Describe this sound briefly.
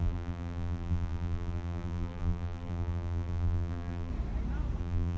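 Wind buffeting the microphone in a steady low rumble, with faint distant voices.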